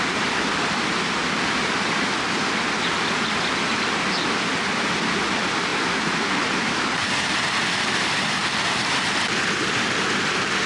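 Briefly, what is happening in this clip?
Steady rushing of a flowing stream, its loudness and brightness changing abruptly a few times.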